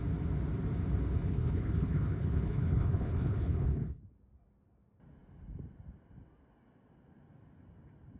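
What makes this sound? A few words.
balloon burner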